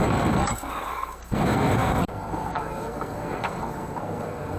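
The 13-horsepower engine of a high-pressure sewer jetter runs steadily. Over it come two loud rushing bursts of noise in the first two seconds; the second stops abruptly a little past two seconds in, leaving only the engine drone.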